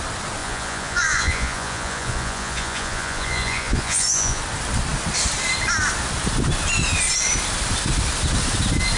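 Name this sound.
sandhill crane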